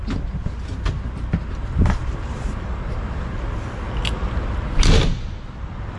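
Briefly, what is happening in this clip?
Handling clicks and rattles.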